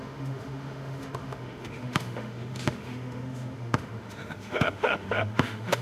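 A basketball bouncing on a concrete court as players dribble: sharp, irregular bounces, a few a second at the busiest, heavier in the second half. A steady low hum runs underneath.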